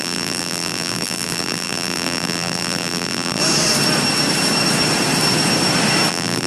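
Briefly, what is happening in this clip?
Steady outdoor background noise.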